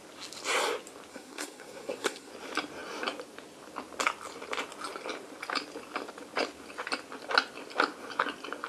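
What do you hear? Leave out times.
Biting and chewing of soft white bread spread with Nutella and vanilla ice cream: many short, irregular bites and chews.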